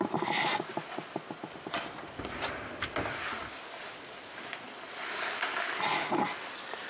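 Clothes rustling and swishing, with a run of small knocks and clicks from handling close to the microphone, as someone gets changed.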